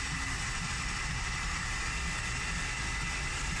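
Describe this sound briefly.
Handheld hair dryer running steadily: a constant rush of air with a thin high whine.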